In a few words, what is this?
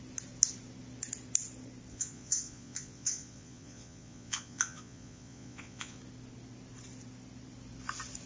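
remote control button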